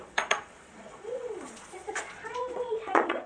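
Light clinks and knocks of brushes and small plastic glaze cups on a classroom table, a pair about three-quarters of half a second in and a quick cluster near the end.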